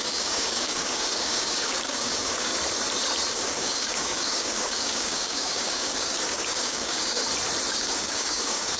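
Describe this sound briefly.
Small forest waterfall splashing steadily into a pool, with summer insects shrilling continuously in the high range.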